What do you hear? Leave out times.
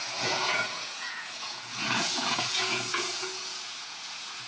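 A long iron ladle stirring and scraping inside a large metal degh of chicken curry cooking over a wood fire, with repeated metal-on-metal scrapes and clicks over the sizzle of the curry.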